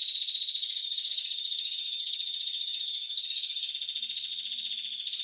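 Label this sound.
tailorbird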